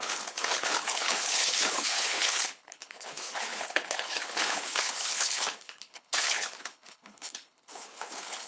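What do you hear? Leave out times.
Sealed plastic bags of LEGO parts crinkling and rustling as they are pulled from a cardboard box and laid on a table. The rustling comes in several long stretches with short pauses.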